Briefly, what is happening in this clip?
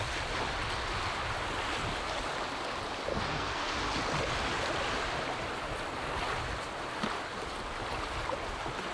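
Whitewater of a Class II river rapid rushing and splashing around a kayak.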